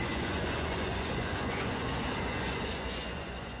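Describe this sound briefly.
Double-stack intermodal freight cars rumbling and clacking past close by on their steel wheels.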